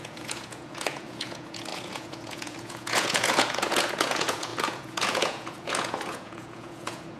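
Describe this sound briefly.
A foil-lined coffee bag crinkling as it is handled.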